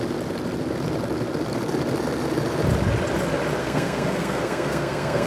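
Vitamix blender motor running steadily, blending diced mango with orange and carrot juice. There is a short deeper surge about three seconds in.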